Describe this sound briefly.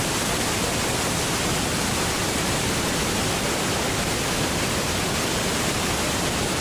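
Waterfall: a woodland brook's cascade pouring over boulders and logs into a rocky gorge, a loud, steady rush of water.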